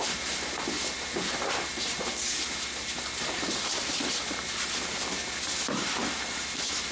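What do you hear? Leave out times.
Aikido throws and breakfalls: scattered footfalls, scuffs and cloth swishes of gi and hakama on the mat.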